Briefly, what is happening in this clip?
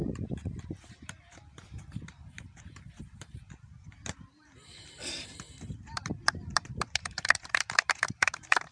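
A football being juggled on a foot, a run of short knocks as it is kicked up again and again, under the chatter of watching children.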